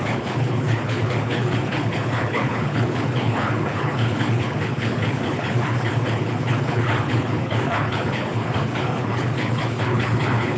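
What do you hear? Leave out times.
Concrete mixer running with its drum turning as it mixes mortar: a steady hum with a continuous clatter.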